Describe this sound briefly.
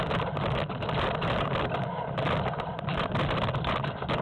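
Downhill mountain bike clattering and rattling over a rough trail, with many sharp knocks from the wheels hitting roots and rocks and a rush of wind over the camera microphone.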